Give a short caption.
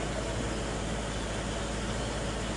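Loud, steady diesel engine noise from heavy machinery, an excavator and its low-loader truck.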